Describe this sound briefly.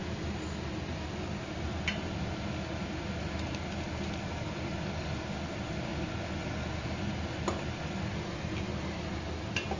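Steady kitchen machine hum with a low drone and hiss. A few light clinks sound as a glass mixer jar of ground rice is tipped against an aluminium pot of milk.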